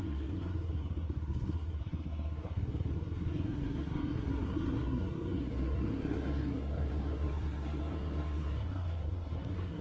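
Trail motorcycle engine running steadily while riding across volcanic sand. The engine note eases off briefly about eight and a half seconds in, then picks up again.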